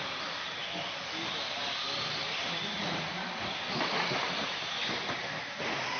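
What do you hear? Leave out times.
Radio-controlled car running on a dirt track, its motor whine rising and falling with the throttle over a steady hiss of tyre and track noise.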